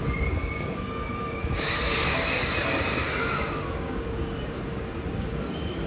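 Sotetsu 20000 series electric train pulling into the platform and slowing to a stop, with thin high squealing tones from wheels and brakes. A burst of hiss comes about one and a half seconds in and lasts about two seconds, then a short falling whine.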